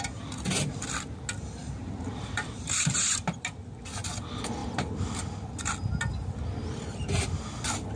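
Mason's trowel scraping mortar on concrete block in quick, irregular strokes, with a louder scrape about two and a half seconds in.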